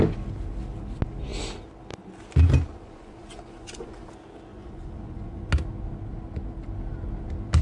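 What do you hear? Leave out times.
Plastic scraping and clicking as the rear motor cap of a Makita BHP451 cordless drill is pried off with a screwdriver to reach the brushes.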